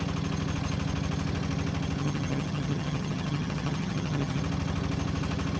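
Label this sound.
boat engine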